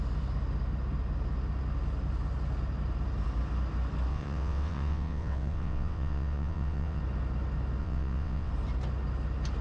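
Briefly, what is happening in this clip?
Heavy diesel engine running steadily.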